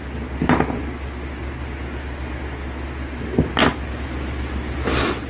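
Small metal parts handled on a wooden tabletop: a sharp knock about a second in, then two quick knocks a few seconds later, and a brief hissing rustle near the end.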